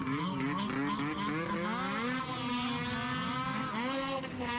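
Several snowmobile engines revving hard as the sleds skim across open water, their pitch rising and falling and overlapping.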